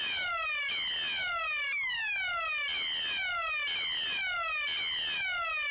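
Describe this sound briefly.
A Siemens ROLP fire alarm sounder and a System Sensor horn strobe sounding together.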